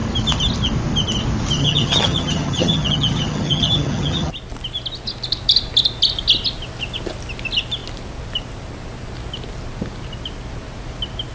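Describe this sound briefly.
Baby chicks peeping, many short high peeps in rapid succession over a steady low rumble.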